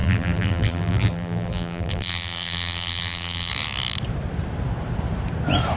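A loud, high-pitched insect buzz lasting about two seconds. It starts about two seconds in and cuts off abruptly, with birds chirping faintly around it.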